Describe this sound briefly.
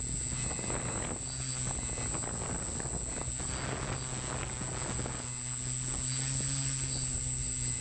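Zion EX700 multicopter's electric motors and propellers humming steadily in flight, heard from the camera on board, with a thin high whine above the hum. Wind buffets the microphone in gusts.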